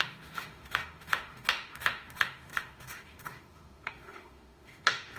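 Kitchen knife chopping garlic cloves on a wooden cutting board: quick, even knocks of the blade on the board, about three a second. The knocks stop about three seconds in, and a few louder strikes follow near the end.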